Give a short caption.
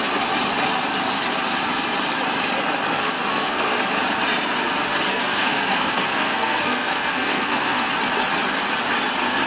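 Small electric-motor-driven animal feed pellet machine running steadily while whole corn kernels are fed into it, a continuous mechanical whine and rumble, with a few short rattles.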